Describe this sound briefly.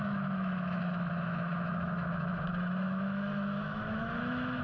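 Motorcycle engine at speed on a racetrack, its pitch rising as the rider accelerates and falling as he eases off, several times over, with a steady rush of wind noise throughout.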